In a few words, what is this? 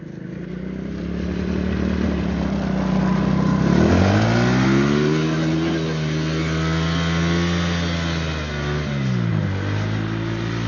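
ATV engine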